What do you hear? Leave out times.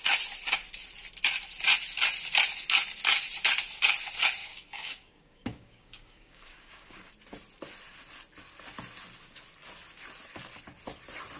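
Wooden spoon stirring a thick ricotta and spinach mixture in a plastic bowl.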